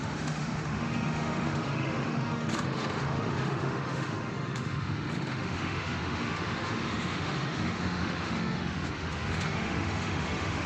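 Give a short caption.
Steady outdoor traffic noise: a low, even engine hum under a broad hiss.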